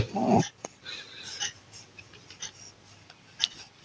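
Two-month-old baby giving a short coo about half a second in, followed by faint rustling and small clicks.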